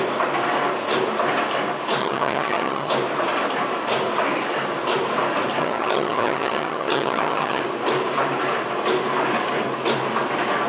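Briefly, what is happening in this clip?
Automatic rope-tipping machine (SKY-201A) running.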